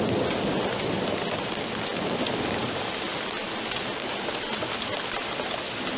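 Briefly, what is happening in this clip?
Thunderstorm: heavy rain and strong wind rushing through trees, an even roar of noise with scattered sharp raindrop ticks throughout.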